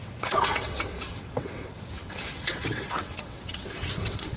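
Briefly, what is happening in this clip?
Scattered sharp metal clicks and clinks as an axle C-clip is worked into place on the axle shaft end inside an open rear differential, among the spider gears.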